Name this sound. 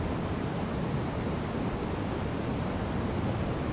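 stream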